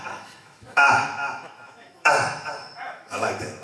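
A man's short wordless vocal calls into a stage microphone with a delay effect switched on. There are four calls, each starting sharply and trailing off over most of a second, the last one weaker.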